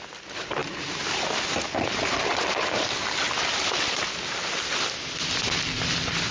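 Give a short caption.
Footsteps crunching and crackling through dry brush and loose ground.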